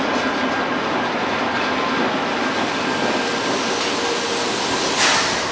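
TGV POS high-speed trainset rolling slowly past along a station platform: a steady rolling noise with a faint low hum, and a brief loud burst of noise about four and a half seconds in.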